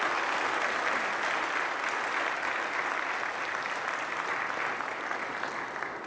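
A congregation applauding, many hands clapping together, fading toward the end.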